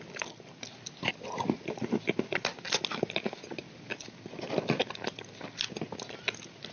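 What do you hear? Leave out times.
Biting and chewing a dry chunk of edible clay close to the microphone: many sharp crunches and crumbling crackles at an irregular pace.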